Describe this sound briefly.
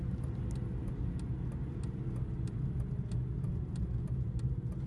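A car's engine and road noise heard from inside the cabin while driving at steady speed, a low rumble with a hum that drifts slightly up and down in pitch.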